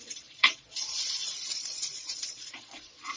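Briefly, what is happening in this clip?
Steel spoon clicking and scraping against a paniyaram pan as the paniyarams are turned over one by one, with oil sizzling.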